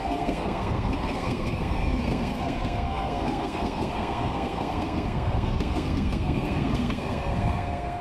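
Suburban electric multiple unit train running along a station platform, its wheels clattering over the rails with a steady tone that comes and goes.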